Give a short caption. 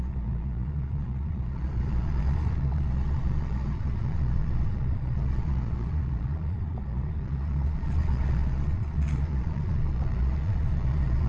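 A London bus's engine running with a steady low drone as the bus drives along.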